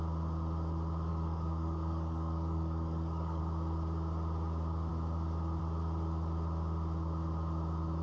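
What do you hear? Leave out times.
Cessna 172's piston engine and propeller running steadily at constant power, heard inside the cabin as an even drone with no change in pitch.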